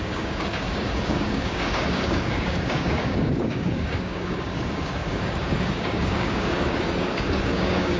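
Freight train of loaded covered hopper cars rolling past at close range, a steady rumble of steel wheels on the rails with clicking as the wheels cross rail joints.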